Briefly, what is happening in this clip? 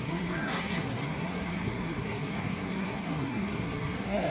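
TTC streetcar heard from inside the car: a steady hum and rumble, with a few sharp knocks.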